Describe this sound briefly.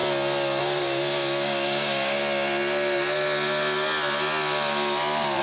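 Chevrolet Pro Stock 4x4 pulling truck's engine at full throttle hauling the sled. It climbs to high revs and holds there.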